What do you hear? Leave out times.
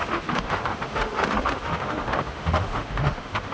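Wind rushing through an open window and tyre noise from inside a moving vehicle on a concrete road, with a constant patter of small rattles.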